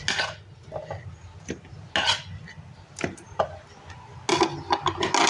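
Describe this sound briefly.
Knife slicing chayote on a wooden cutting board.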